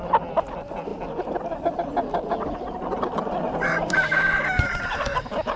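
A flock of cockerels clucking close around, with one crowing for about a second around four seconds in.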